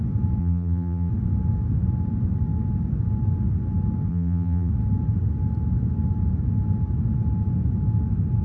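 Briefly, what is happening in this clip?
Steady low roar of a Boeing 787 Dreamliner's jet engines and rushing air, with a thin steady whine above it.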